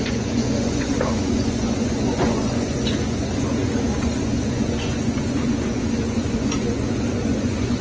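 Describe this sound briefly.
Steady restaurant dining-room noise with a constant low hum, and now and then a light clink of forks on plates.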